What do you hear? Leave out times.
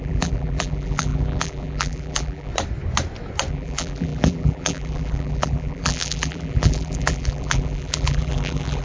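A hammer driving a tent peg into gravel.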